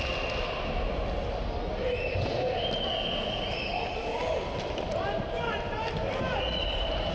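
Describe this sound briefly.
Youth ice hockey play heard from a skating referee: sharp clacks and knocks of sticks, puck and boards scattered through, over a steady din of shouting voices and skates on ice.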